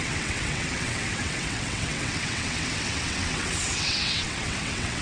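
Asik-Asik Falls' curtain of water pouring down the cliff face and over the rocks in a steady rush, with a brief, louder, higher hiss about four seconds in.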